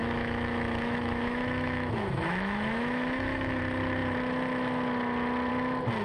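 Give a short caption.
Open-header V8 of a demolition derby car, straight pipes sticking up through the hood, running loud and revving up and down over and over as the car drives and spins its tires.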